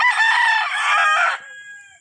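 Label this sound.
rooster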